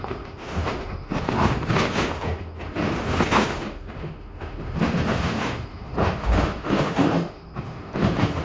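Brown packing paper crinkling and rustling in irregular bursts as a golden retriever tramples, paws and burrows into the shredded pile.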